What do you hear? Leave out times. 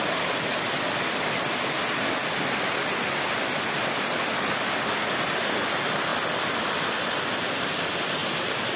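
Waterfall: a loud, steady rush of falling water.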